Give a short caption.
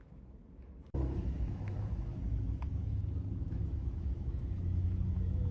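Low background rumble with a few sharp clicks.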